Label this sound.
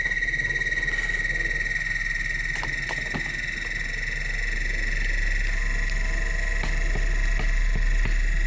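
pulse motor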